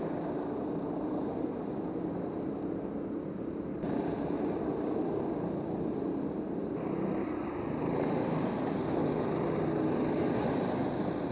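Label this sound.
go-kart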